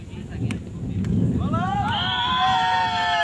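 A person's long, drawn-out shout from the sideline, starting about one and a half seconds in: it rises, then holds and sinks slightly for about two seconds. Before it, wind rumbles on the microphone.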